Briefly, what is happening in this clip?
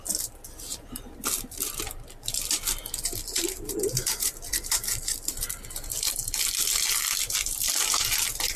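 Plastic or foil wrapping being handled and torn open, likely a trading card pack.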